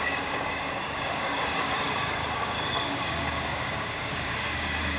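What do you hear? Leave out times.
A long passenger train's stainless-steel coaches rolling past, a steady noise of steel wheels running on the rails.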